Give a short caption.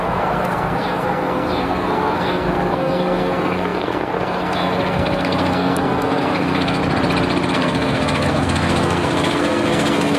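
Robinson R44 helicopter passing overhead.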